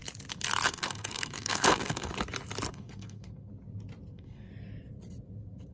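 Wrapper of a 2021 Opening Day baseball card pack being torn open and crinkled by hand for about three seconds. It is followed by fainter rustling as the cards are handled.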